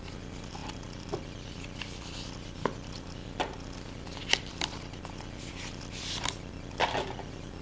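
Cardboard and paper packaging being handled: scattered light taps and clicks with a short rustle, as an iPhone box's cardboard tray and paper leaflet folder are lifted out and opened.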